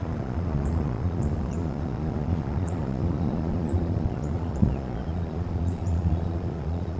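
Outdoor ambience: a steady low rumble with faint, short, high chirps repeating every second or so through it, and one soft thump about halfway through.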